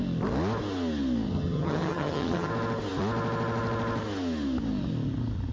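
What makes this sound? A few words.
ATV engine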